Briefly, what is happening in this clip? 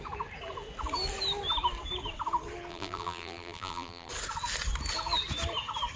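Birds calling.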